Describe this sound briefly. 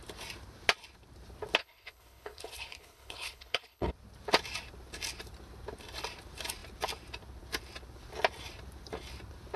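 Kitchen knife chopping vegetables on a wooden chopping board.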